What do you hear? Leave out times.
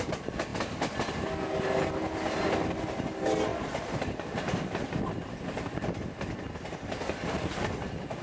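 Diesel-electric passenger train heard from aboard a car, wheels clattering over the rail joints under a steady rolling rumble.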